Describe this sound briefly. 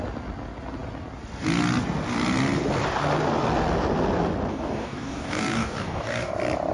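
Dirt bike engines revving and accelerating, the pitch climbing and dropping again and again through the gears.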